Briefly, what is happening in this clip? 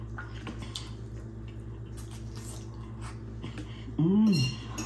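Fork clicking and scraping against a plate of food in faint scattered ticks, over a steady low hum.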